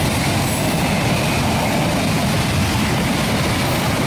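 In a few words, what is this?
freight train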